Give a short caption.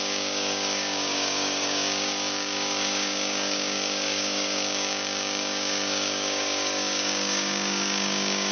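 Kolm EZ65 four-stroke petrol engine in a large model warplane, turning a 22x12 Mejzlik propeller.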